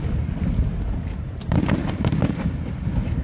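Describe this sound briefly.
Aerial firework shells bursting.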